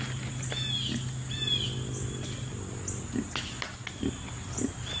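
Short downward bird chirps, repeated every second or two, over a low steady hum. A few sharp clicks and knocks come around the middle, the loudest about four seconds in.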